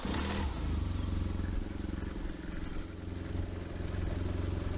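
BMW R1200GS Adventure's boxer twin engine catching just after the start and then idling steadily.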